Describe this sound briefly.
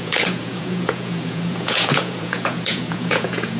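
Small plastic candy packet crinkling as it is handled, in scattered sharp crackles. A faint steady low hum runs underneath.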